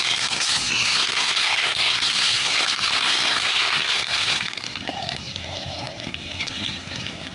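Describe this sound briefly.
A thin plastic carrier bag and plastic snack wrappers crinkling and rustling as they are handled and stuffed into the bag.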